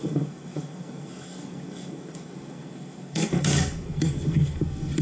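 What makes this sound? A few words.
spoon and bowl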